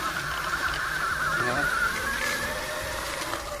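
Electric mountainboard's 36-volt motor whining steadily under load as it climbs a dirt slope at very low speed. The pitch wavers, and the whine fades near the end as the board reaches level ground.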